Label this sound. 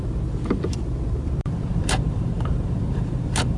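control knob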